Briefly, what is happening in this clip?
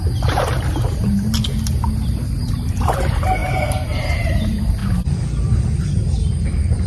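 Outdoor rural ambience.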